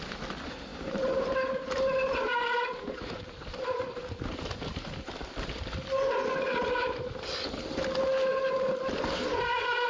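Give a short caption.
Mountain bike disc brakes squealing in a series of bursts, a held tone with overtones, over a rough low rumble from the tyres on the trail.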